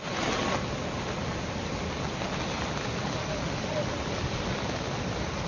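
Steady rushing of a waterfall in full flood, swollen with muddy monsoon rainwater tumbling over rocks. The noise drops out for an instant near the start, then carries on unchanged.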